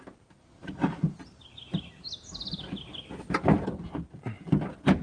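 Irregular knocks and clicks from hands working parts and cables into place inside a Nissan Versa door during lock reassembly. A bird chirps briefly in the middle.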